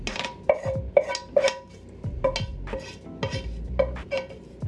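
A wooden spoon scrapes sautéed onion and bell pepper out of a skillet into a stainless steel mixing bowl, knocking against the metal about twice a second. Each knock leaves a short metallic ring.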